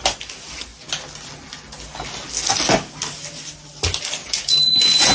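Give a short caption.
Close handling noise of cloth and cord being worked by hand: rustling and rubbing with scattered small clicks as a thread is pulled through and knotted tight.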